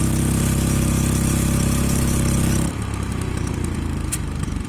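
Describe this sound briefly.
Flux-core wire welder arc crackling and hissing while a Champion 3400 W inverter generator runs hard under the welding load.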